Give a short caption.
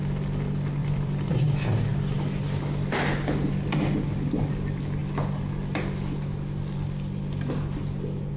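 Chopped tomato, onion and green pepper being stirred with a spoon in a stainless steel pan, the spoon knocking against the pan several times.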